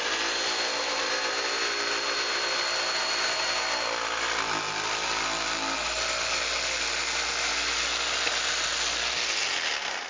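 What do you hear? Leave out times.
Rockwell handheld electric jigsaw cutting a curve through a clamped wooden board, a loud motor-driven saw noise.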